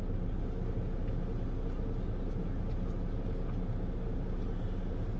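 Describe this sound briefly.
Steady low engine hum inside a semi-truck's sleeper cab, even and unchanging.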